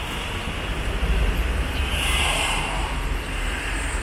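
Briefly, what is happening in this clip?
City street ambience with car traffic going by and a steady low rumble.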